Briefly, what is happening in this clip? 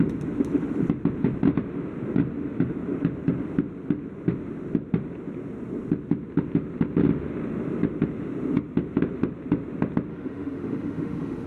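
Fireworks display.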